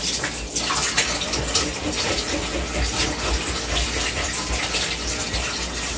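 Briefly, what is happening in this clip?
Kitchen tap running steadily into a stainless steel sink as a fish is washed under it.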